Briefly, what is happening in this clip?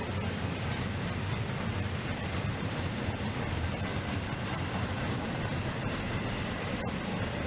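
CSX intermodal freight train's well cars with double-stacked containers rolling past: a loud, steady rumble of steel wheels on the rails that goes on without a break.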